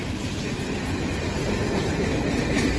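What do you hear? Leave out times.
A freight train's cars (tank cars, covered hoppers, gondolas) rolling past close by, steel wheels rumbling steadily on the rails with a clickety-clack.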